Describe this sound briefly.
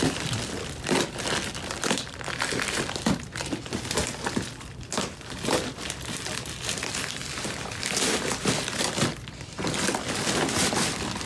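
Plastic parcel wrapping and packing tape crinkling and rustling as the package is cut open and pulled apart by hand, with irregular sharp crackles.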